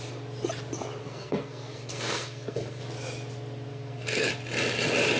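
Wooden blocks knocking and scraping on a concrete floor as they are slid under a metal bandsaw stand's legs. There is one sharp knock about one and a half seconds in, and louder scraping near the end, over a steady low hum.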